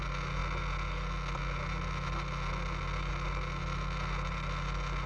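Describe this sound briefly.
Motorboat engine running steadily: a loud, constant low drone.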